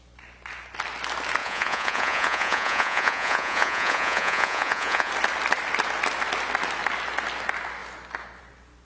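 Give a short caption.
Audience clapping in a concert hall.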